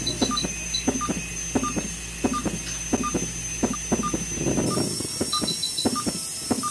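Veterinary dental equipment running during a dog's teeth cleaning: a steady low hum and a thin high whine, with short regular beeps about every two-thirds of a second and scattered clicks. The hum cuts out about four and a half seconds in.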